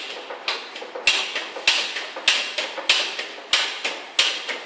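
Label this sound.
hand stacker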